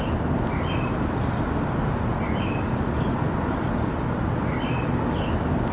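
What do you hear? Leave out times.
Steady low outdoor rumble.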